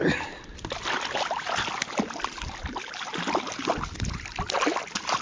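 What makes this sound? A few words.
water splashing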